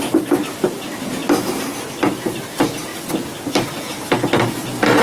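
German regulator wall clock ticking, its pendulum movement giving a run of sharp ticks. A brief louder noise of about half a second comes near the end.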